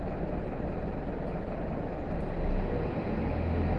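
Optare Solo midibus's rear-mounted diesel engine running, heard from inside the passenger saloon, a steady mechanical drone with a low rumble that grows slightly stronger about two and a half seconds in.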